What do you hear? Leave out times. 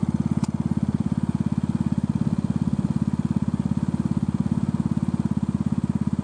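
A small vehicle's engine idling steadily close by, with a fast, even pulse.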